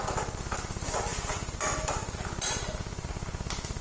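A spoon scraping and clanking against a kadai while onions and green chillies are stirred in oil. There are sharp knocks at the very start, about two seconds in, and again a little later.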